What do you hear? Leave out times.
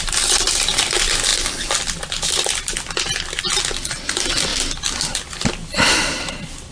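Foil wrapper of a Topps Tier One baseball card pack being pulled open and crinkled by gloved hands: a dense, irregular crackle of foil.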